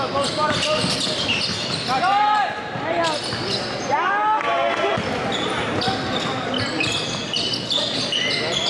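Basketball game on a hardwood gym floor: sneakers squeaking in short rising-and-falling chirps, the loudest about two and a half and four and a half seconds in, a ball bouncing, and players' voices, all echoing in the large hall.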